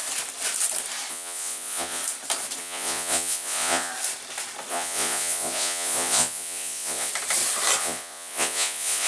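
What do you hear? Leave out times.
Cardboard box flaps and bubble-wrap packing rustling and crinkling as they are handled, with irregular scrapes and a few sharper knocks.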